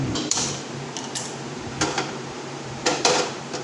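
A steel bowl and a wok knocking and clinking as they are handled: about six sharp metal clatters, the loudest pair about three seconds in.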